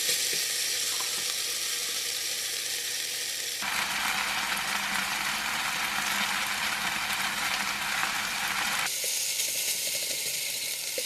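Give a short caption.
Food sizzling in a hot frying pan as glass noodles, bok choy and shrimp are stir-fried in sauce, stirred with chopsticks.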